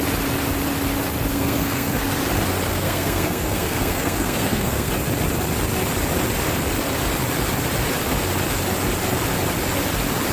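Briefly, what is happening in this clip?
Handheld angle grinder cutting through a granite countertop slab: a loud, steady grinding noise of the spinning disc in the stone.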